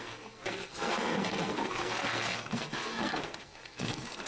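Cardboard box rustling and scraping as a small engine is pulled up out of it, with a few light knocks in the second half.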